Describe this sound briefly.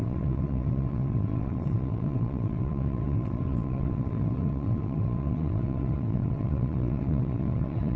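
Airbus A330-200 cabin noise on final approach, heard inside the cabin over the wing: a steady, deep rumble of engine and airflow with a thin steady whine above it.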